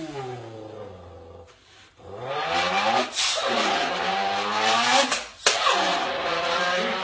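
A man imitating a car engine with his voice into an empty can: a loud rev that falls away, a brief pause, then revs that climb and drop again and again like an engine working up through the gears, with a sharp pop near the end.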